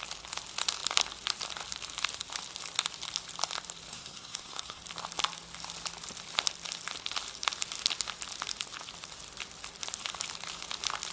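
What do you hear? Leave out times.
Crinkly plastic packaging around a brush being handled, a dense, continuous run of small crackles and rustles.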